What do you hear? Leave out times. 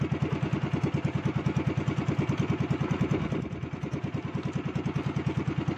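Outrigger fishing boat's engine running steadily under way, a fast even pulse.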